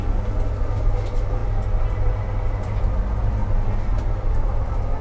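French regional passenger train running, a steady low rumble heard inside the carriage.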